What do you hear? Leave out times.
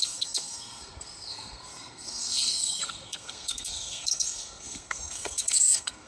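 Baby macaques calling and scuffling.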